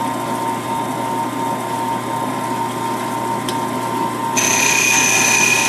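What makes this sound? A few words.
wood lathe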